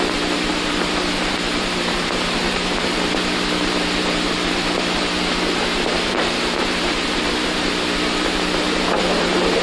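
Steady low electrical hum under a bed of hiss, with a sharp click about five and a half seconds in and a quick run of clicks and crackles near the end.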